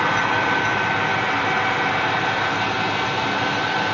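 Metal lathe running at slow speed under power feed while a long-series 10 mm drill bores into grade 5 titanium: a steady machine hum with a constant thin whine.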